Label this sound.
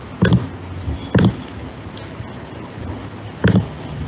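computer clicks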